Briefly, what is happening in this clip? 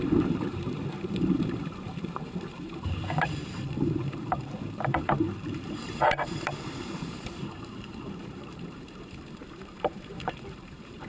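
A scuba diver breathing through a regulator, heard through an underwater camera housing.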